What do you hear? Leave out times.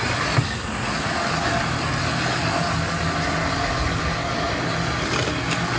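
Robotic lawn mower running across grass, its blade and drive motors giving a steady hum.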